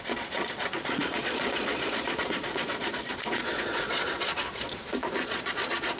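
Toothbrush bristles scrubbing nitro-fuel-soaked paint off a clear Lexan RC car body shell, in soft, irregular scratching strokes as the paint is stripped.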